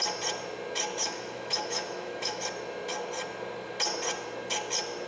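Valve-grinding machine running with a steady hum while a valve's stem tip is swept back and forth across its grinding stone, a short high-pitched grinding rasp at each pass, in pairs about every 0.7 seconds. Light cuts grinding the new valve stem to length.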